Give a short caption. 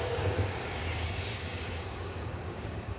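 Nankai 3000-series electric train pulling out, its traction motor whine rising in pitch as it accelerates over the rumble of wheels on rail.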